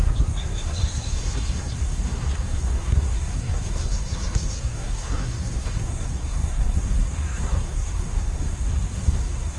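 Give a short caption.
Low, steady wind rumble on the microphone, with scattered distant bird calls over it: short high chips and trills, and a few fainter, lower calls of waterfowl.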